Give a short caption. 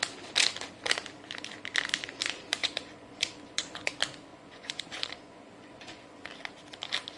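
Clear plastic packaging bag crinkling in irregular bursts as hands handle it and take out small parts.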